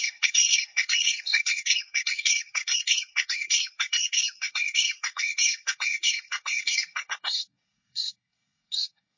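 Grey francolin calling: a loud, rapid run of shrill, repeated notes that goes on for about seven and a half seconds, then two single short notes.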